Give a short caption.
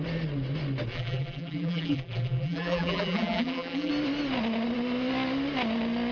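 Honda S2000 four-cylinder engine of a four-wheel-drive off-road rally car, heard from inside the cabin. It revs up and drops back again and again as the driver accelerates, shifts and lifts through the stage, over steady noise from the car on the dirt track.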